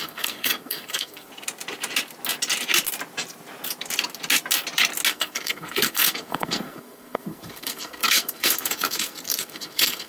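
Irregular sharp clicks and light plastic clatter as the gauge needles are pried off a GM instrument cluster with a plastic tool and the cluster's plastic faceplate is taken off.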